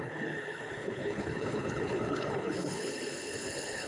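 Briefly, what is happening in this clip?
Scuba diver breathing through a regulator underwater.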